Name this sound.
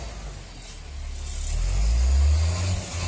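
truck engine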